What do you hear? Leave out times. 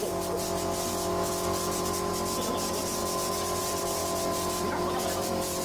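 Air spray gun spraying U-Pol Raptor bedliner: a steady hiss and spatter of air and coating, over a steady mechanical hum.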